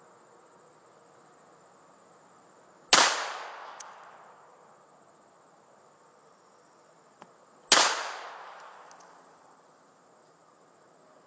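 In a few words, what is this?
pistol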